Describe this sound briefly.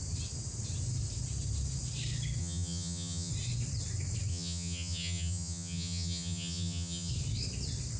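Insects drone steadily at a high pitch.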